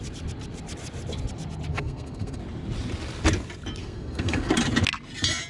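Scratchy brushing of debris out of a rooftop unit's metal cabinet, a rapid run of fine ticks. From about three seconds in, a cardboard box's flaps are pulled open and handled, with a few louder knocks and rustles.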